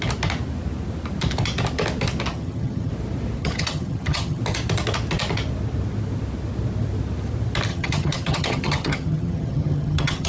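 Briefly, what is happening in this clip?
Pen writing on a stack of paper: faint scratchy strokes and taps of the tip, coming in short bursts of quick strokes with pauses between them.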